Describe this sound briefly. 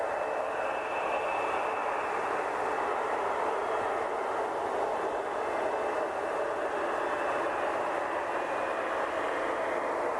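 Twin General Electric F404 turbofans of an F/A-18D Hornet at taxi power: a steady jet rush with a thin, high whine on top that wavers slightly in pitch.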